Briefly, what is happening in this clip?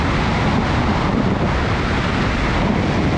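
Steady rush of airflow over an outside-mounted camera in flight, with the drone of the 1946 Ercoupe 415-C's engine and propeller underneath.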